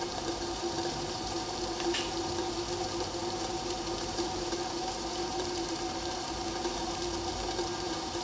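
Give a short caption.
Steam hissing from a homemade tin-can aeolipile (Hero's engine) as the water in it boils over a small flame.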